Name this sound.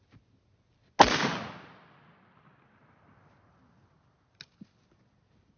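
gunshot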